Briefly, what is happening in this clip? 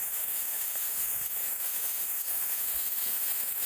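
Small waterfall: water trickling and splashing down a moss-covered rock face, a steady hiss.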